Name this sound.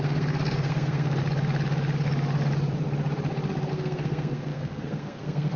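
boat engine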